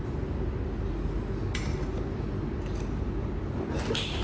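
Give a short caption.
A few separate clinks and knocks.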